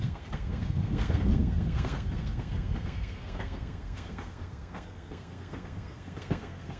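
Passenger cars rolling slowly through a rail yard: a low rumble of wheels on track with irregular clicks and clunks as the wheels pass rail joints and switches.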